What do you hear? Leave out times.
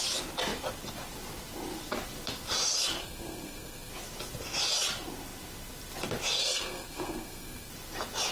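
Knife cutting boiled potatoes on a cutting board: scattered sharp clicks of the blade striking the board and a few short scraping swishes.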